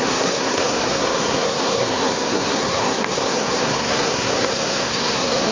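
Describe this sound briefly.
Brush-roller potato peeling and washing machine running steadily: an even motor hum over the hiss of water spray and the rollers churning the potatoes, with a couple of faint knocks.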